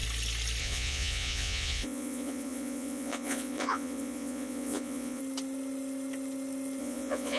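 Fish fillets frying in hot oil and butter, a steady sizzle that cuts out abruptly about one and a half seconds in. A steady low hum with a fainter higher tone above it takes over, broken by a few sharp clicks and some short rising squeaks. The sizzle comes back just before the end.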